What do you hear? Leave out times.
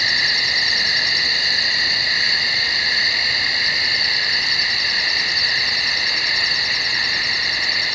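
Night woodland ambience: a steady, shrill chorus of insects.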